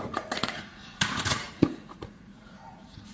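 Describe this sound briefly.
Tableware handled on a table: a string of clinks and knocks as a glass, a ceramic bowl and a clear plastic tub are picked up and set down.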